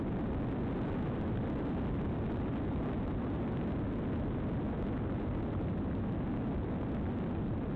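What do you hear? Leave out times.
Airflow rushing over a small camera mounted on the wing of a radio-controlled glider in flight: a loud, steady, unpitched rush of wind noise on the microphone.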